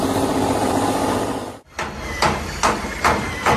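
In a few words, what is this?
sander, hammer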